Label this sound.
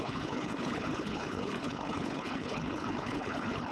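outboard motor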